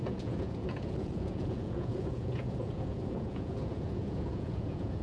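Steady low rumble on a long metro-station escalator going down, with a few faint clicks.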